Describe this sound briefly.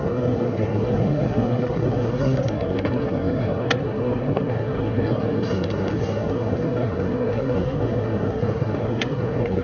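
Steady drone and hiss of a car heard from inside the cabin, with a couple of faint clicks late on.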